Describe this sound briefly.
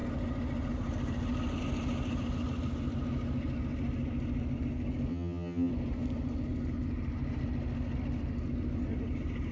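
An engine idling with a steady, unchanging drone.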